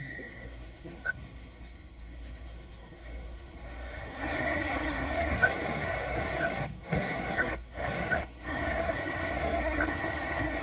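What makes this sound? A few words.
car radio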